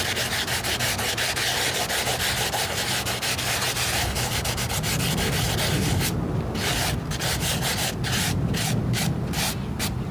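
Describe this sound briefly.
Wadded paper towel rubbing over the oil-painted surface of a small stretched canvas in repeated strokes, wiping off excess paint.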